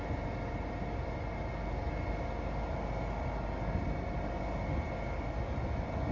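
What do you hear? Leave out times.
Ditch Witch RT115 Quad tracked tractor's diesel engine running steadily under load while its plow cuts into the turf and pulls in water pipe, with a steady whine over the engine.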